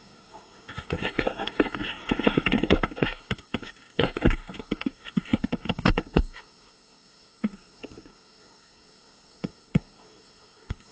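Typing on a computer keyboard. A quick run of key clicks starts about half a second in and lasts several seconds, then a few single keystrokes follow, spaced well apart.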